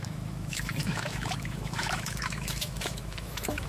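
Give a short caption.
Shallow water splashing and trickling in many small, irregular bursts, with a low steady hum underneath.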